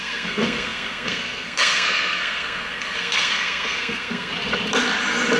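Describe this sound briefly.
Ice hockey pucks being passed and shot.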